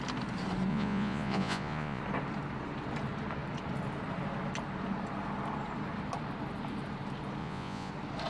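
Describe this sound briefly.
A man chewing a big bite of a crispy fried chicken sandwich in a car.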